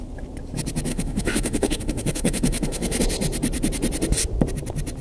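Orange coloured pencil scratching on paper in quick back-and-forth strokes, about ten a second, shading in a small area. The strokes start about a second in and stop shortly before the end.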